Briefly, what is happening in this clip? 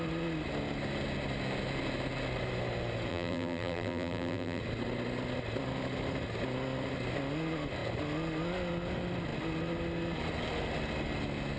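A speedway midget car's engine heard from on board while it laps a dirt track, running hard with its pitch rising and falling over and over as it goes round.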